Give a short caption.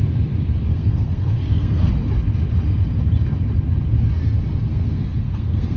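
Freight train of covered wagons rolling past at close range: a steady low rumble of wheels on rail.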